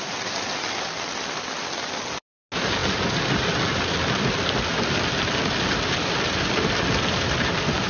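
Heavy rain falling in a steady hiss. There is a brief break in the sound about two seconds in, after which the rain is louder and has more low rumble.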